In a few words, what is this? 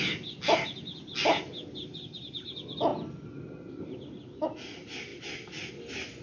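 chicken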